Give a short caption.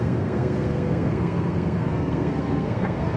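Steady, loud low rumbling noise with no clear pitch and no separate knocks.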